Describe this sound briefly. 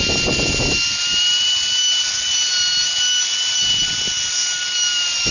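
Electric plunge router running at speed with a steady high whine while its bit cuts away the background of a carved pattern in a wooden panel.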